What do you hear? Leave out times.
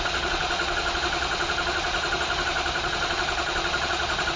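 Ford 6.0 Power Stroke V8 turbo-diesel cranking over steadily for a long stretch on its first start after the oil standpipes were replaced, typical of the high-pressure oil system refilling.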